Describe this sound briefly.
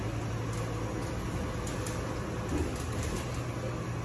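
Feeder bus heard from inside its cabin as it pulls away and drives on.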